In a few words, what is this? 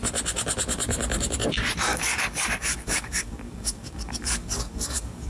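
pencil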